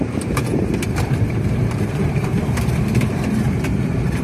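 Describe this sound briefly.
Inside the cab of a Suzuki DA17V kei van driving on a rough dirt and gravel road: a steady low engine and tyre drone with frequent short knocks and rattles as the van jolts over the uneven surface.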